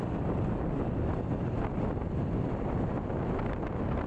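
Heavy wind noise buffeting the microphone while riding along a road: a loud, steady rush.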